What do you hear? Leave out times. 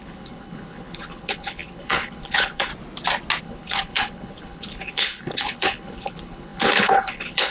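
A stack of 2021 Panini Mosaic football cards being flipped through by hand, each card making a sharp click or short swish as it slides off the one beneath.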